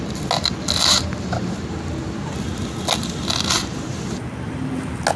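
Kitchen knife slicing through fresh green chilies on a wooden cutting board: crisp crunching cuts with sharp taps of the blade on the board, in three short clusters.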